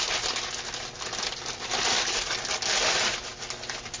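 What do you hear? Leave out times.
Thin clear plastic bag crinkling and rustling in irregular bursts as it is handled with a cap inside.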